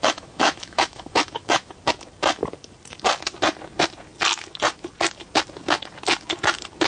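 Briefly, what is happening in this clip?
Close-miked chewing of tobiko (flying fish roe).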